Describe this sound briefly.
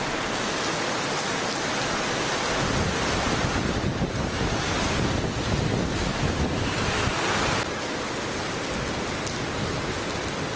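Heavy rain in a severe thunderstorm.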